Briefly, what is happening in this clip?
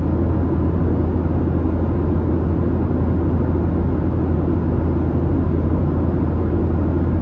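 Steady, deep drone of cabin noise inside a Boeing 737-700 in flight: its CFM56-7B engines and the rush of air past the fuselage, unchanging throughout.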